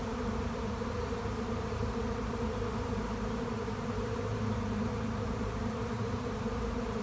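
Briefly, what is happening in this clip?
Honey bee swarm in flight: the steady, dense hum of thousands of bees in the air at once, as the swarm looks for a new home in empty hive boxes.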